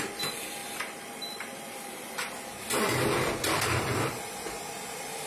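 Plastic lid of a Cecotec Mambo 8590 multicooker being unlocked and lifted off: a few light clicks, then a louder clatter with a dull thud about three seconds in.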